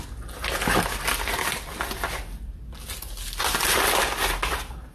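Kraft paper mailer and plastic wrapping crinkling as they are handled and cleared away, in two spells of rustling: one about a second in and one near four seconds.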